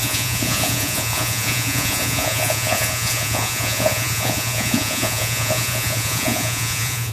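Kitchen tap running steadily as cold water is drawn, shut off suddenly near the end.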